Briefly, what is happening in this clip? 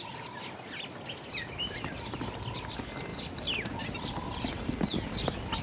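Waterhole ambience: many small birds chirping in quick, short falling notes.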